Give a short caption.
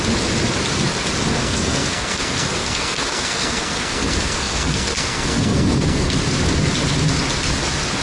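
Steady rain of a tropical thunderstorm.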